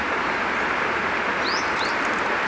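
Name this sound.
bird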